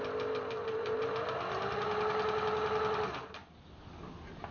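Singer 766 sewing machine running at a steady speed as it sews a straight stitch, with a held hum and a fast, even stitching rhythm; it stops a little under three and a half seconds in, followed by a few light clicks.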